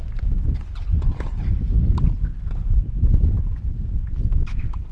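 Sharp, irregular knocks of tennis balls being struck and bouncing during play, over a heavy low rumble.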